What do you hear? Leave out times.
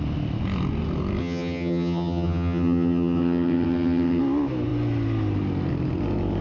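Sport quad (ATV) engine heard from on board at full race pace, revving up and falling back again and again as the rider works through the gears over the track.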